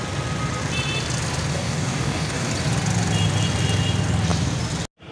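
Street traffic noise with motorcycle engines running past, a steady low rumble with a few short, faint high tones. It cuts off abruptly about four and a half seconds in to a quieter hiss.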